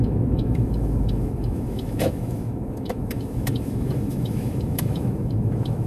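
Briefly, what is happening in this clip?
Car engine and road noise heard from inside the cabin while driving.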